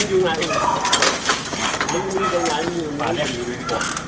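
People's voices talking, with a few sharp clicks.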